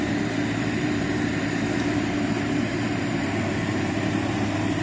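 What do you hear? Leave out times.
Heavy diesel machinery running steadily, from a long-arm Hitachi EX120 excavator working beside a combine harvester stuck in a rice paddy, with a deep, even engine drone.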